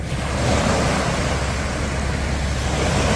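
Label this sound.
ocean waves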